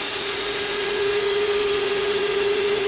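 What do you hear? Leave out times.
A table-mounted router and a shop vacuum running together, a loud steady whine, while a cedar shaft is fed through the router's dowel-making jig and rounded into an arrow shaft.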